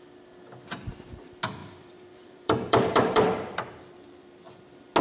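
Hammer and dolly working the edge of a 1970 Holden HG ute's steel roof skin, tapping the new patch into line for welding. Two light taps, then a quick run of about five sharp metallic strikes around two and a half seconds in, and more strikes starting near the end.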